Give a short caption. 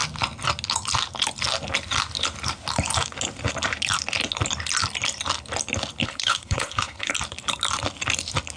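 Close-miked chewing and crunching of whole grilled gizzard shad, bones and all.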